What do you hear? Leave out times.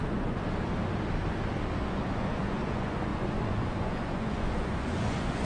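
City street traffic: a steady wash of road noise with vehicle engines running and passing.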